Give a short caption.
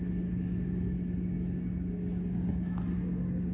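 Crickets trilling steadily at a high pitch, over a steady low hum.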